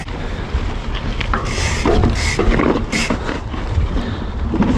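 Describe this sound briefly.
Wind rushing over the microphone of a camera on a moving mountain bike, with the tyres running over a dirt trail and the bike rattling and clicking over bumps.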